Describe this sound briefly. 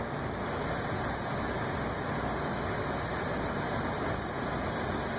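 Heavy diesel engines of mobile cranes running steadily as they hoist a large steel tank, with a faint low throb and no separate knocks or changes.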